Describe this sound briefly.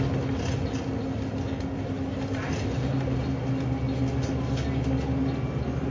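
Inside a city bus under way: the drivetrain's low rumble with a steady hum, swelling as the bus pulls away and again later, and a few brief rattles of the cabin fittings.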